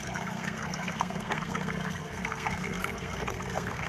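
Steady low hum and hiss of background room noise, with faint scattered small ticks.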